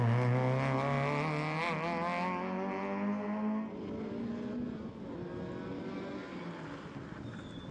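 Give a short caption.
Citroen Saxo rally car's engine revving hard, its pitch falling and climbing again as it brakes for turns and accelerates away.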